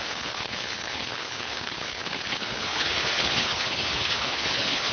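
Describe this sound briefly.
Ultrasonic cleaner running a cleaning cycle.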